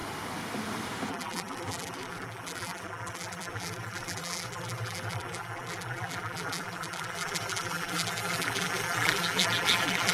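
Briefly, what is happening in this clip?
Vintage tractor engines running steadily as they pass along a lane.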